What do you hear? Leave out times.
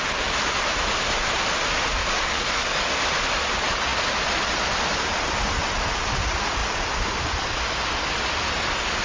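Steady rush of the river Gacka's water near its source, flowing fast over falls or rapids.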